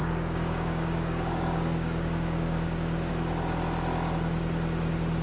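MINI Cooper S (R53) supercharged 1.6-litre four-cylinder engine idling steadily, heard from inside the car.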